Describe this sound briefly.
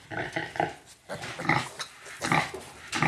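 Sow and nursing piglets grunting.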